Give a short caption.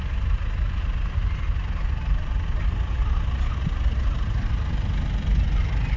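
John Deere 2140 tractor's diesel engine running steadily at low revs as it pulls a passenger trailer slowly past, a steady low rumble.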